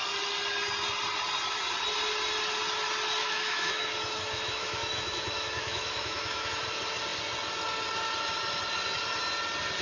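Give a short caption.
Electric hand mixer whipping egg whites in a glass bowl.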